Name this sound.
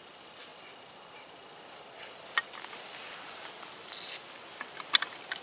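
antlers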